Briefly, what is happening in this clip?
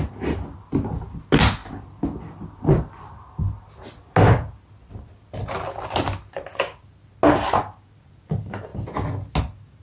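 Plastic screwdriver carry case being opened by hand.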